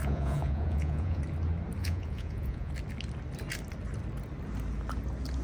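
A cat eating wet food out of a plastic tray close to the microphone: irregular wet chewing and smacking clicks, over a steady low rumble.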